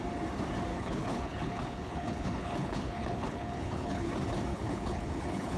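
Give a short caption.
A Sotetsu Line electric commuter train passes at a level crossing, its wheels clattering over the rails.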